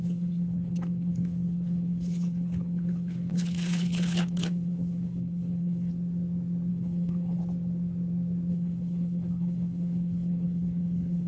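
Paper rustle as a biscuit-shaped sticky-note pad is opened and its pages are riffled, about three seconds in, with a few light handling clicks. All of it sits over a steady low hum.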